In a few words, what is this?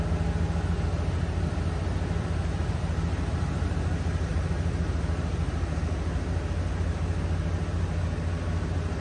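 truck engine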